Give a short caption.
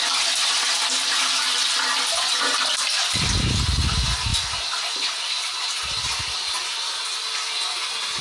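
Royal Venton New Coronet low-level cistern flushing into an Armitage Shanks Magnia pan.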